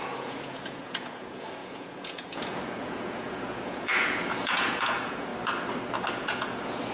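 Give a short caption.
Small metal clicks and taps of hand tools and bolts while coil pack bolts are refitted on a Subaru engine.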